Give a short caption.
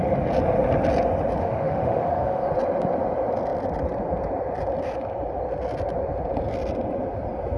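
Skateboard wheels rolling over pavement, a steady rolling noise with a few sharp clicks along the way.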